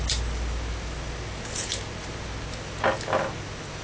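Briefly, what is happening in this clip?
Kitchen scissors snipping through raw chicken gizzards, cutting them in half.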